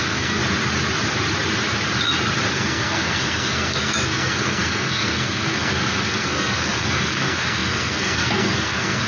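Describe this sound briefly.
Potato sticks deep-frying in hot oil in a wok: a steady sizzle, with a few sharp clinks.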